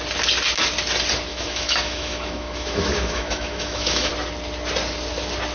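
Packing material (bubble wrap and packing peanuts) rustling and crinkling as items are handled out of a shipping box, busiest in the first second or so, then quieter handling over a low steady hum.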